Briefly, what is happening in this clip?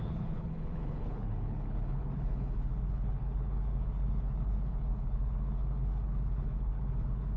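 Farm tractor engine running steadily as the tractor drives along, heard close up from a camera on the tractor, with a constant low hum. Several brief rushes of louder, hissier noise come and go in the first two-thirds.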